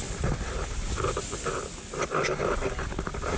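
Wind rumbling on the microphone.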